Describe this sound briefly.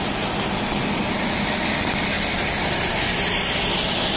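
Concrete floor-grinding machine running steadily as it grinds a wet platform floor: an even grinding noise over a low motor hum.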